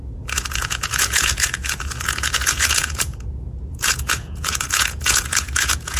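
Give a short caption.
Angstrom Studio WeiLong WR M 3x3 speed cube, factory-lubed with Angstrom Project A and B, being turned fast by hand. Its plastic layers clack in about five quick runs of turns with short pauses between them, and the sound is dry and papery.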